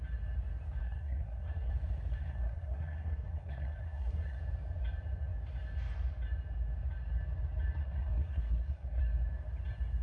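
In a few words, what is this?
diesel locomotive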